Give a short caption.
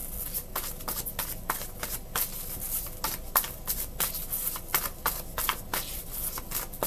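A tarot deck being shuffled by hand: a dense, irregular run of quick card clicks and slaps.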